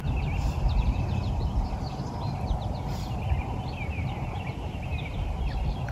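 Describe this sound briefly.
Songbirds chirping over a low wind rumble on the microphone.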